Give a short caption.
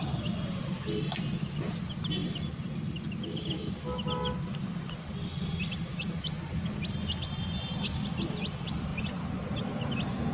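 Young chicks peeping again and again in short, high cheeps while they feed, with a few sharp clicks. A steady low hum runs underneath.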